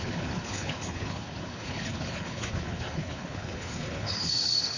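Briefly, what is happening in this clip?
Freight cars of a CSX mixed freight train (covered hoppers, coil cars, tank cars) rolling past with steady wheel noise and clatter.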